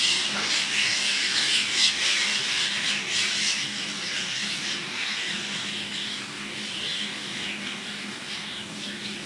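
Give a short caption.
A large flock of wild parrots flying overhead.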